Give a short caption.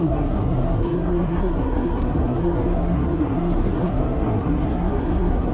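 Steady cabin roar inside a Boeing 777-300ER climbing out: engine and rushing-air noise with a steady low hum from its GE90 engines. A few faint ticks sound over it.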